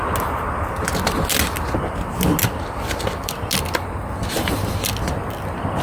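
Paper template rustling and crackling as hands press and smooth it onto a plastic bumper, with a few short sharp crackles, the loudest about one and a half and three and a half seconds in.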